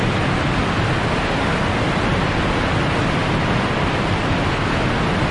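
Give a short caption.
Steady, loud rush of whitewater rapids, heard up close from a kayak running through them.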